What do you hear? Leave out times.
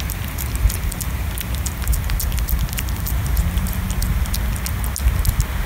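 A cat chewing and eating wet food: a quick, irregular run of small wet clicks and smacks, over a steady low rumble.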